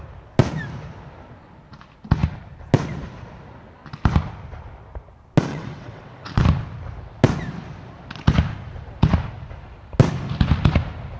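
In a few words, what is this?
fireworks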